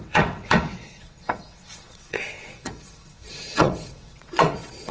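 Metal brake caliper knocking and clacking against the new pads and caliper bracket as it is worked on over them by hand. There are three sharp knocks in the first second, a lighter one after, and two more in the second half.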